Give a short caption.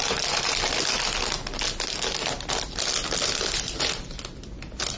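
Thin plastic zip-lock bags crinkling as they are handled.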